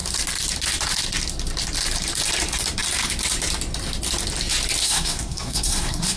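Foil wrappers of Panini Flux basketball card packs crinkling and tearing as gloved hands open and handle them. The sound is a continuous, uneven crackle.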